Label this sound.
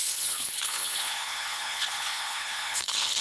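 welder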